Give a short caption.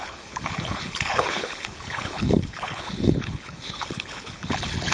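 Gusty wind buffeting the microphone over water splashing and sloshing around a hooked carp thrashing at the surface in shallow water. The surges are uneven.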